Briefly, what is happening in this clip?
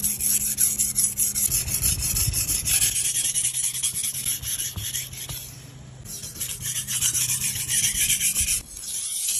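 Kiritsuke kitchen knife blade stroked back and forth on a whetstone: a gritty scraping in runs of rapid strokes with short pauses between them.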